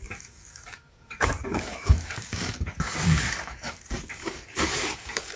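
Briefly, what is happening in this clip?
Cardboard box being opened by hand: packing tape tearing and the flaps rustling and scraping in irregular bursts, with a few light knocks.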